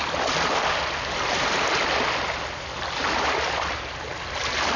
沙港村, Huxi Township - Tide and Wave
At the beach, Sound of the waves
Zoom H2n MS+XY
Penghu County, Huxi Township, 22 October 2014, ~08:00